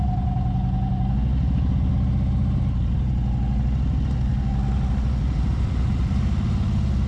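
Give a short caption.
Harley-Davidson V-twin motorcycle engine running as the bike cruises at low speed.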